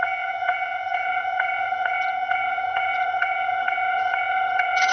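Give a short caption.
A KiHa 40 diesel railcar passes close by, with engine rumble and wheel noise on the rails.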